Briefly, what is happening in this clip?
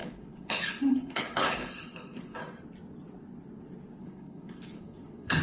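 Metal fork and spoon scraping and clinking against ceramic dinner plates in a handful of separate strokes.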